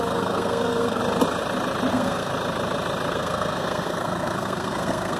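Tractor engine running steadily at a low idle while it positions a grain auger; the sound cuts out for an instant near the end.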